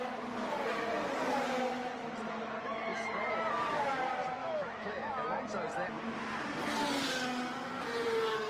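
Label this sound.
race car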